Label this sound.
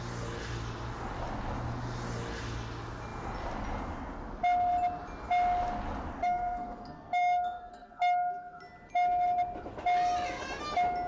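crossing bell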